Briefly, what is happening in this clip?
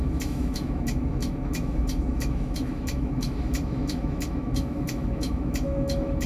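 Tram running along its line: a steady low rumble of wheels on the rails and the motors, with a string of faint regular clicks.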